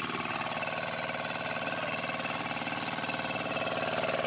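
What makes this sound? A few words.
tractor engine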